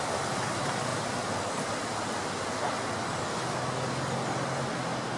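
The river Soča flowing: a steady, even rush of water.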